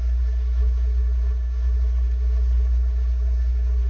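Steady low electrical hum on a broadcast audio feed, with faint steady higher tones above it.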